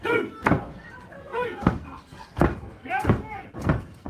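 Hard blows landing in a wrestling bout, about five sharp smacks roughly a second apart, with voices shouting between them.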